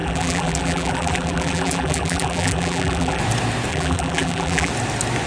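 Steady rain falling during a thunderstorm, with individual drops ticking sharply now and then.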